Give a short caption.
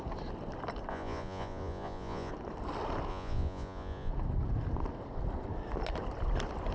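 Fast river current rushing past, with wind gusting on the microphone.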